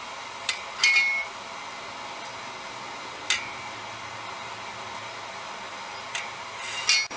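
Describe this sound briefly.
Stacked steel damascus billet, tack-welded to a rebar handle, set down and shifted on a steel anvil: a few sharp metal clinks.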